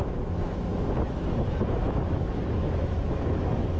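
A boat's motor running steadily, with wind noise on the microphone.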